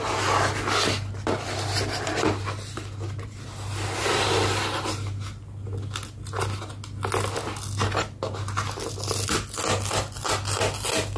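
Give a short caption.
Cardboard mailer box handled on a wooden table: scraping and rustling as it is slid and turned over, with a single sharp click early on.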